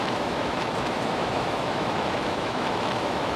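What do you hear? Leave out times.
Steady, even rushing noise with no distinct sounds standing out and no change in level.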